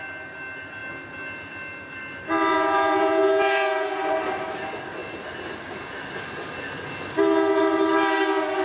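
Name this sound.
train horn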